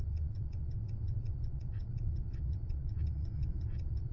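Steady low engine rumble heard inside a vehicle cab, with a fast, even high ticking several times a second.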